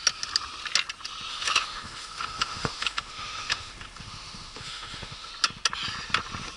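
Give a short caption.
Irregular clicks and knocks from the transom clamp and bracket of a Suzuki 9.9 hp outboard motor as it is fitted to an inflatable boat's transom and its clamp screws are turned tight.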